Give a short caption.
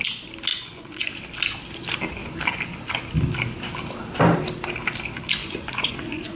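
Eating king crab legs by hand: crab shell cracking and meat being pulled from it, with chewing and wet mouth sounds.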